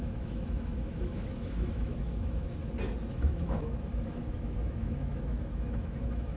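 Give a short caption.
Medu vadas deep-frying in a wide pan of hot oil, the oil bubbling over a steady low rumble. A perforated steel ladle clicks against the pan a few times.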